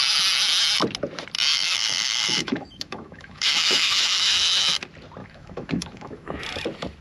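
Fishing reel whirring as line is cranked in fast: three loud spells of about a second each, with quieter knocks and water lapping between them.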